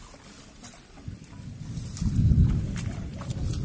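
Rolling thunder: a low rumble that swells about a second in, is loudest near the middle, and slowly tapers off.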